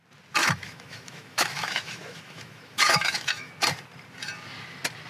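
A small hand shovel chopping and scraping into dry, hard ground while clearing a spot for a fire pit: about five sharp strikes roughly a second apart, with scraping and crunching of dirt between them.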